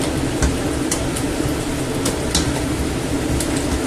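A black plastic spoon stirring chickpeas and potato chunks in a stainless steel pot, giving faint, irregular clicks as it touches the pot.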